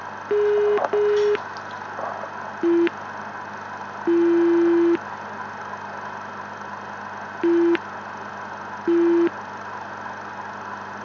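Jeti Duplex telemetry alarm beeps: a steady mid-pitched tone sounding in an irregular pattern of short and longer beeps, six in all, over a steady hiss with a few sharp clicks. It is the receiver low-voltage alarm, going off as the receiver voltage drops.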